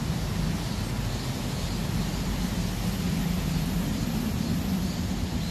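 River water rushing steadily past in the rain, an even noise with a low rumble.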